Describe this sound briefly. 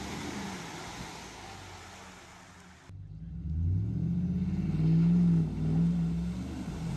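Ram heavy-duty pickup truck engines revving up and down in repeated surges while the trucks plough through mud puddles, with water and mud splashing against the bodywork.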